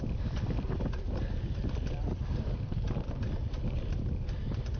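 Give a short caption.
Cyclocross bike riding fast over grass and gravel, heard through a bike-mounted camera: steady wind buffeting on the microphone, with many small rattles and knocks from the bike on the rough ground.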